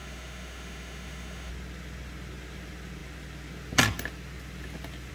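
Steady low electrical hum, with a single sharp tap about four seconds in.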